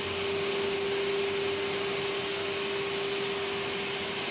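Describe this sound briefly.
Nesting CNC wood router running with its vacuum and dust extraction: a steady rushing noise under a constant whine that swells and fades.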